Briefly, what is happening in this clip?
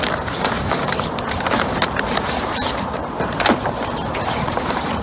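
Sailcloth of a dinghy jib crinkling and rustling as it is rolled up by hand.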